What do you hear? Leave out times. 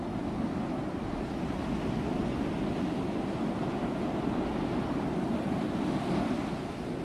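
Sea waves washing and breaking against a capsizing ship's hull, with wind buffeting the microphone.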